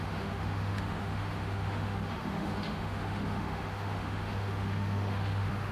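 A steady low hum, with faint, irregularly spaced ticks and clicks over it.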